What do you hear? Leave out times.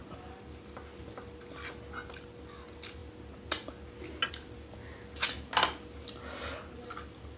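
Close-miked mouth sounds of eating.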